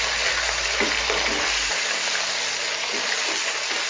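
Raw mutton pieces sizzling and searing in hot oil in a non-stick kadhai while a wooden spoon stirs them, with a few short scrapes of the spoon against the pan.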